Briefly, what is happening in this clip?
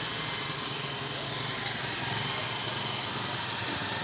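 A vehicle engine idling steadily under general street noise.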